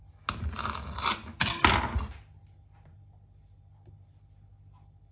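Rustling and a few sharp clicks for about two seconds as sweets are handled and placed on a pizza, then quiet with a faint steady hum.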